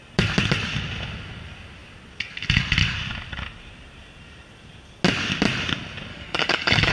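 Aerial firework shells bursting overhead: four loud volleys about every two and a half seconds, each a sharp bang or quick string of bangs with a fading tail, the last one crackling.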